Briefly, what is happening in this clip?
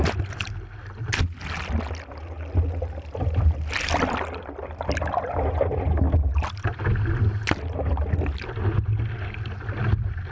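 Turbulent water of breaking surf heard with the microphone underwater: a heavy, churning low rumble with scattered knocks and clicks.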